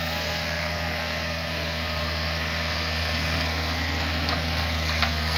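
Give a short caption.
Hitachi 48U mini excavator's diesel engine running steadily as it works.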